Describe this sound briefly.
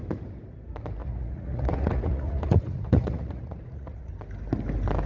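Fireworks display: a dozen or so sharp bangs of bursting shells at uneven intervals, some in quick pairs, over a continuous low rumble.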